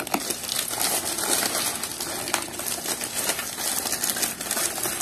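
Packaging crinkling and rustling as a parcel is unwrapped by hand, with many small scattered crackles.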